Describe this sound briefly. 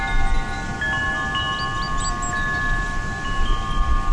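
Wind chimes stirred by the wind, struck at irregular moments.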